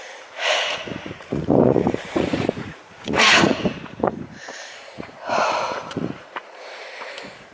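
A walker's breathing close to the microphone, with a loud breath about every two to three seconds, the loudest a little before the middle. Footsteps scuff along a dirt path between the breaths.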